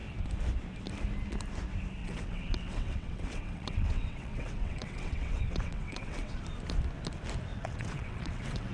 Kota Bharu, Kelantan, Malaysia - Walk to Friday Bird Singing Contest
Excerpts from a walk along Jl Kebun Sultan and Jl Sri Cemerlang to the park where weekly Bird Singing Contests are held